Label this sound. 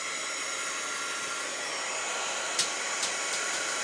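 heat gun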